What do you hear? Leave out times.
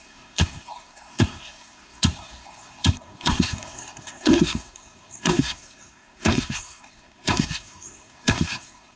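Wooden pestle pounding sun-dried coffee beans in a wooden mortar to crack off their crisp dried skins.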